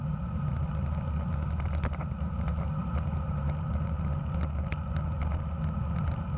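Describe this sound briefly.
Wind rushing over a handlebar-mounted camera on a moving road bicycle, with a steady low rumble of tyres on asphalt.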